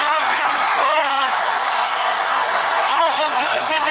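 Large stadium crowd cheering a try, a dense steady noise, with a man's voice calling out over it.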